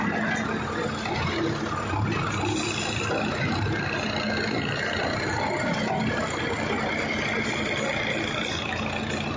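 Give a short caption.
JCB backhoe loader's diesel engine running steadily while the backhoe arm works a boulder, with a few short knocks.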